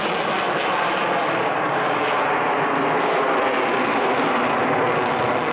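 Fighter jet flying a display overhead: a loud, steady rushing engine noise.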